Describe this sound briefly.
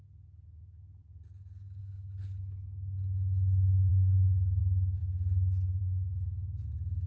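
Razor blade slicing off the excess wet goatskin around a banjo head, in short, faint scratchy cuts.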